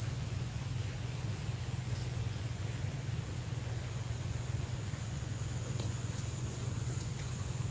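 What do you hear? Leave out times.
Insects trilling in the undergrowth.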